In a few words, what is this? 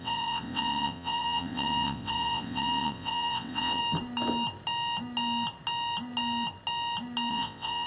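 phone alarm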